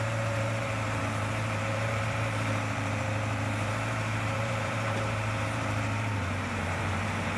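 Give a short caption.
Caterpillar 3208 V8 diesel engine of a digger derrick truck running steadily while the hydraulic boom is worked.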